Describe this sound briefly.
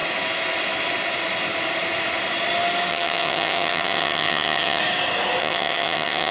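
Imarflex IMX-250 electric hand mixer running with its two wire beaters spinning free in the air.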